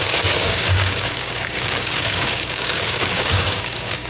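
Crinkling of a clear plastic bag of mini sweet peppers being handled and opened, with two dull knocks, about a second in and again about a second before the end.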